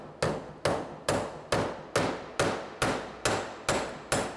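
Wooden-handled hammer driving roofing nails through a steel connector plate into pine framing: a steady run of about a dozen sharp blows, roughly two a second.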